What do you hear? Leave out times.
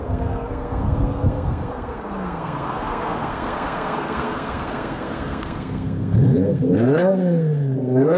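BMW E60 M5's 5.0-litre V10 through an Eisenmann Race exhaust.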